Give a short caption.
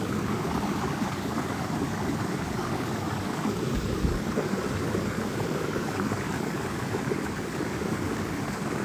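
Steady rush of a muddy creek running high after rain, pouring over and between boulders.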